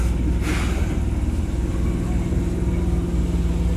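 Interior sound of a Fukuoka City Subway 2000-series train: a steady low rumble with a flat, even hum over it, and a brief hiss just under a second in.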